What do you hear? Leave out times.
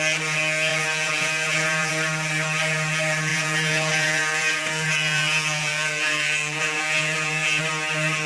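Handheld electric sander running steadily with an even buzzing hum as it is worked over the painted steel of BMX handlebars to rough up the paint.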